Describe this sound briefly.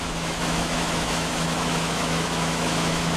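Small boat's outboard motor running at a steady speed, with water rushing and wind noise while under way; two louder stretches around a quieter middle.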